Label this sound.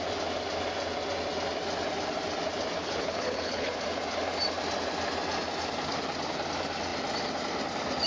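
train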